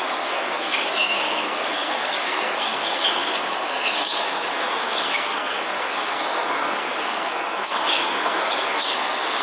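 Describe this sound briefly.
A steady high-pitched insect chorus with a few short, high chirps scattered through it.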